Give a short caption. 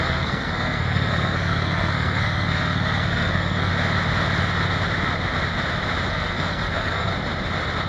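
Harley-Davidson V-twin motorcycle engine running steadily at highway cruising speed, with its drone easing off and picking up a little now and then. Heavy wind rush over the microphone runs throughout.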